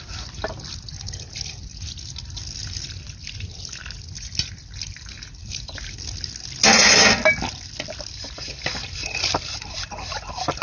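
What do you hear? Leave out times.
Dishes being washed by hand in water: light splashing, dripping and small knocks of metal pans and utensils.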